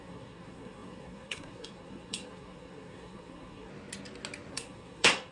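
Steady low room hum with a few scattered light clicks, and a sharper knock about five seconds in.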